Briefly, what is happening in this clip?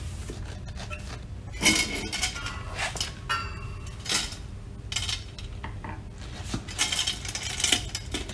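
Small metallic clinks, clicks and scrapes as a fork tool and sheet-metal coupling guard are fitted and screwed onto a pump's motor stool with a screwdriver, over a low steady hum.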